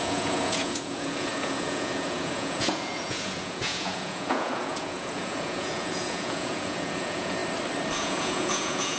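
Corrugated plastic pipe production line running: a continuous mechanical clatter and hum from the corrugator and its drive, with a few sharp knocks between about two and a half and four seconds in.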